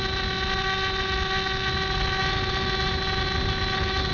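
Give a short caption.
Electric motor and propeller of a Hobbyking Breeze FPV model plane in flight, heard from its onboard camera as a steady whine over wind rush.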